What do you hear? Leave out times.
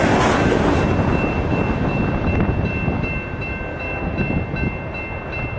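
Freight cars rolling past with a clattering rumble.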